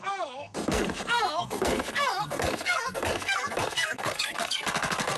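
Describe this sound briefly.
A short voice snippet chopped and looped over and over in YouTube Poop stutter style.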